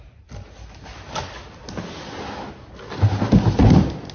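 An EcoFlow Delta 2 portable power station being lifted out of its cardboard box: a few light clicks and rustles, then louder low bumps and scraping of the unit against the cardboard about three seconds in.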